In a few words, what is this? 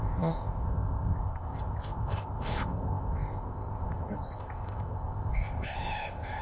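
rooster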